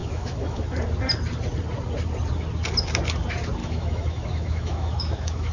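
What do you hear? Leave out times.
Small clicks and ticks of Crosman Copperhead pellets being handled from their tin and pressed into an air rifle's magazine.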